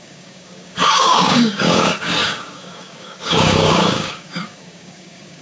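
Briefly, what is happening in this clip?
A sleeping person snoring and snorting in irregular bursts.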